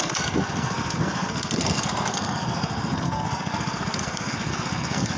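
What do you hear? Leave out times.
Motorcycle engine running steadily with a fast, even pulse, heard from on board while riding.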